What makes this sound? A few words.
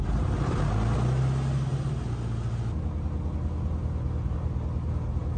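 aircraft engine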